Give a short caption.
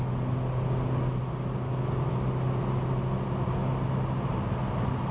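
Ford Escort Mk6's 2.0 Zetec four-cylinder on individual throttle bodies, heard from inside the cabin, running at a steady cruise. Its steady drone sits over tyre and road noise.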